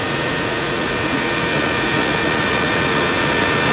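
An air conditioner's outdoor condensing unit runs steadily, its compressor and condenser fan giving an even rush with a steady hum, growing slowly louder while refrigerant gas is fed into the suction side of the undercharged system.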